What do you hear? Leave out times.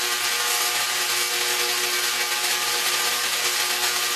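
A pair of large Tesla coils firing, their arcs streaking from the two toroids into the air and across to each other, giving a loud, steady, pitched buzz with a sizzling hiss over it.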